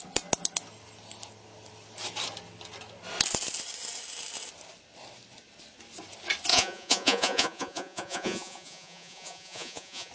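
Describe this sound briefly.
Workshop handwork on a small homemade fan.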